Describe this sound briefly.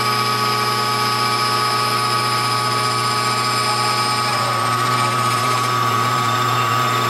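CNC milling machine spindle running a small disc side cutter through aluminium, machining a model-engine connecting rod: a steady machine hum and whine.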